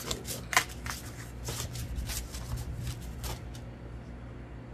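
A stack of handmade paper oracle cards being handled and shuffled: a quick run of papery flicks and rustles that stops a little before four seconds in.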